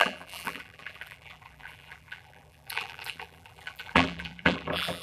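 Clicks and clatter of a plastic tumbler's flip lid and straw being handled, with a louder knock about four seconds in as the cup is moved and set down.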